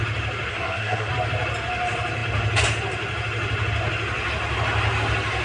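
Steady low background hum, with one sharp click near the middle as the mixer-grinder jar's blade and nut are handled by hand.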